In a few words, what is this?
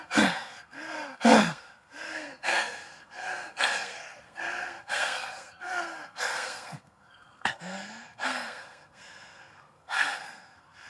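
breathing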